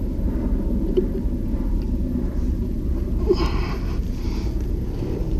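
A short squeak and scrape of an ABS fitting being pushed onto cement-swabbed 4-inch ABS sewer pipe, about three seconds in. Under it runs a steady low rumble.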